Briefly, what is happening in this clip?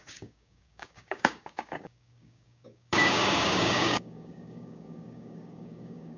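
Kitchen knife slicing a block of cheese over a glass dish, with the slices dropped into a bowl: scattered clicks and knocks.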